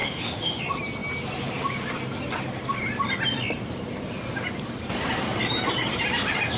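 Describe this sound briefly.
A flock of pied avocets calling in scattered short high notes over a faint background hiss.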